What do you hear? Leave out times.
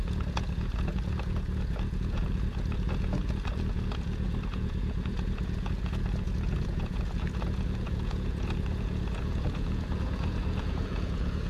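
Motorcycles riding through heavy rain: a steady rush of wind and engine noise on the rider's camera, with many small ticks of raindrops.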